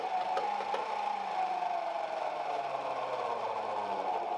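Treadle lathe's flywheel and spindle spinning freely under their own momentum, a steady whirring hum that slowly drops in pitch as they coast down, with a few light ticks in the first second. The axle turns freely in a freshly reamed hole in the wooden frame, where it used to rub and creak.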